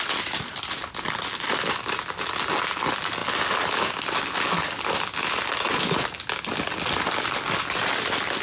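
Small plastic bags of diamond painting drills crinkling as they are handled and shuffled, in a steady run of irregular crackles.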